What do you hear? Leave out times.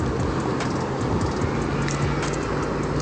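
Steady rush of a mountain river, a low, even noise with many light, quick ticks over it.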